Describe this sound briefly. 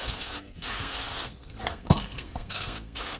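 Aerosol brake cleaner sprayed onto a car's front brake caliper bracket and disc.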